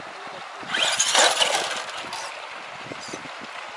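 Traxxas Rustler RC truck driving down off boulders onto a cobblestone bank. A loud burst of motor and tyre noise about a second in fades into a steady hiss.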